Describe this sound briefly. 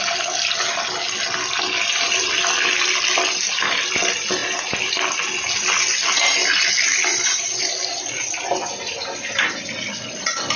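Fish frying in hot oil in a pan: a steady sizzle with crackling pops.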